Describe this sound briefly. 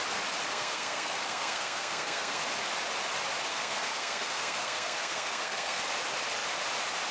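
Shallow rocky stream running over small rapids and riffles: a steady, unchanging rush of water.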